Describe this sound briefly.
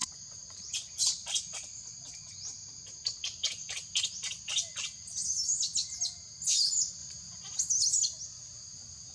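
A steady, high-pitched insect drone.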